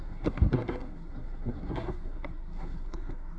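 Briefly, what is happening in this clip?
Hands rummaging through a tool bag on a small boat: scattered knocks and clatters.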